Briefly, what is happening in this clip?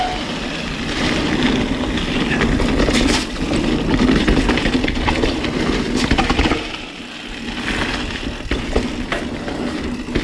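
Santa Cruz Hightower 29er mountain bike descending a dirt and gravel trail at speed: tyres rolling and scrubbing over dirt, the frame and drivetrain rattling over bumps, and wind buffeting the microphone.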